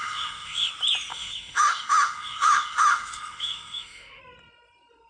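Crow cawing: a run of repeated caws, about two a second, that dies away about four seconds in.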